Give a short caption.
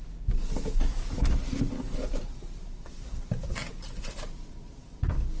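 Knocks and clicks of objects being handled on a table as a brocade-covered box is opened and its lid set aside.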